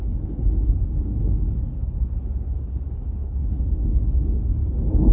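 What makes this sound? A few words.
car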